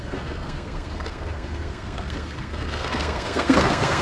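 Sea water washing against shoreline rocks, swelling about three seconds in as a wave comes in, over a low steady rumble of wind on the microphone.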